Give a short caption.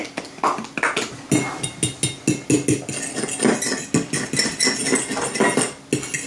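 Metal fork beating eggs and hot sauce in a small ceramic bowl.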